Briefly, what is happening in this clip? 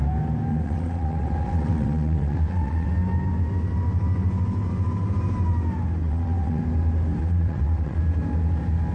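A pilot boat's engines running hard, heard from inside the wheelhouse.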